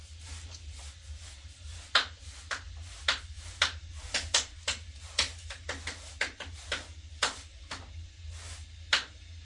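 Irregular sharp taps and clicks, about one or two a second, over a steady low hum.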